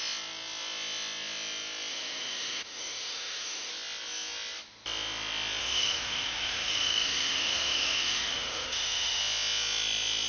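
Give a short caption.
Bench grinder with an abrasive wheel spinning while a steel guillotine blade is pressed against it: a steady motor whine under a loud, hissing scrape of metal on the wheel, jumping abruptly in level a few times.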